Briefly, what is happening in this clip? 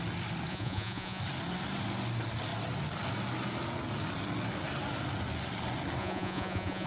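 Demolition-derby car engines running and revving in the arena, several pitches rising and falling over one another throughout.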